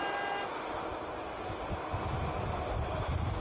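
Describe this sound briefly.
Boeing 737-400's CFM56-3 turbofan engines running at taxi power.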